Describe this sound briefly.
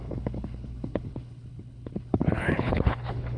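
Footsteps and knocks from handling a phone while climbing stairs indoors, over a steady low hum.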